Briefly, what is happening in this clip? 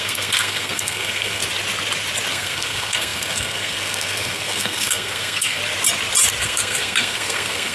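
Hand sloshing and rubbing cut spiny gourd (kakrol) pieces in a steel bowl of water, with scattered small splashes and clinks. Steady rain hisses behind it.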